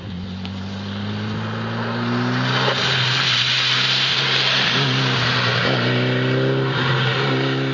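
Mitsubishi Lancer Evo IV rally car's turbocharged four-cylinder engine revving hard as the car approaches, passes close through standing water with its tyres hissing, and pulls away. The engine note climbs in pitch several times as it accelerates away, and the sound cuts off suddenly at the end.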